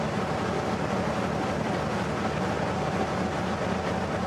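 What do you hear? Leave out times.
Passenger ferry's engines running with a steady hum, with wind on the microphone out on the open deck.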